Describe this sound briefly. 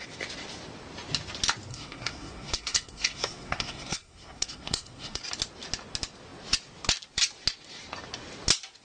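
Stiff polypropylene broom bristles crackling and rustling as thin copper wire is threaded and pulled through them by hand, with scattered sharp clicks and scratches.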